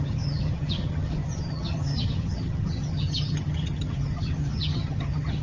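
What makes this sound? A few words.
birds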